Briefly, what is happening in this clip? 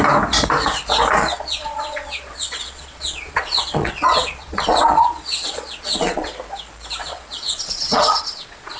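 Poultry clucking in short repeated calls, with scattered clicks and rustles in between.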